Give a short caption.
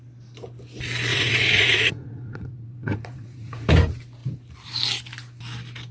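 Snap-blade craft knife cutting through corrugated cardboard, with cardboard tearing: a few rough strokes.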